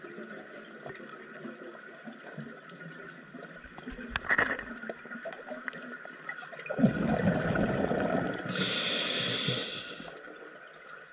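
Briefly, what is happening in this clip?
Scuba diver breathing through a regulator underwater.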